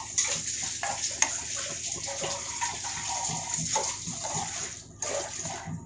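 Watery mutton keema in a pan, with freshly added water and ground spice paste: wet splashing and bubbling with small irregular pops, thinning out about five seconds in.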